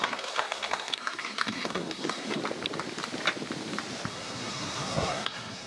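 Baseball spectators shouting and clapping as a live play unfolds, with a single sharp knock about five and a half seconds in.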